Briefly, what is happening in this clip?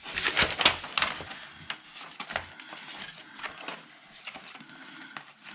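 Plastic parts bags crinkling and paper instruction sheets rustling as a plastic model kit is unpacked by hand, in irregular bursts with short pauses.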